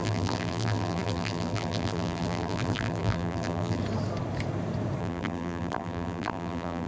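Wet squishing and clicking of raw sea bream pieces being mixed by a gloved hand in marinade in a stainless steel bowl, over a steady background hum. Near the end, two sharp knife strikes about half a second apart chop bell pepper on a plastic cutting board.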